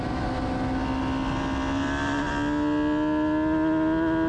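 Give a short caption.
On-board sound of a motorcycle engine lapping a circuit, its pitch sinking slowly and climbing again as it slows for and powers out of corners, with abrupt drops in pitch at gear changes, over steady wind and road rush.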